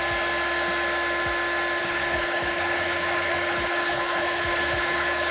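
Handheld heat gun blowing steadily, a rush of air with a constant whine from its fan, shrinking heat-shrink tubing over a soldered ESC.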